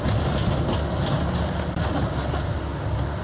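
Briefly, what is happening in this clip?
Bulldozer's diesel engine running steadily under work.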